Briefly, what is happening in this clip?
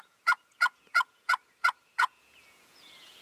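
Wild turkey gobbler calling in the open, with small birds chirping behind.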